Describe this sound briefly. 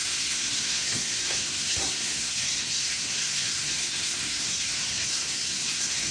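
A shower running behind a curtain.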